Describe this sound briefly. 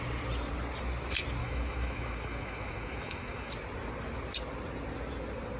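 A steady high-pitched chorus of insects, with about six sharp, separate metallic clicks from a Spartan Harsey folding knife as its Damascus blade is snapped open and closed.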